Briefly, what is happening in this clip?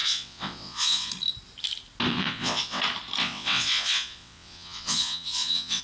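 Handfuls of wet corn kernels clattering as they are scooped from a glass bowl and dropped into the measuring cup of a Farmex MT-PRO grain moisture meter, filling it for a moisture test.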